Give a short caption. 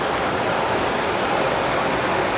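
Steady rush of water falling in a fountain cascade, an even noise that holds unchanged throughout.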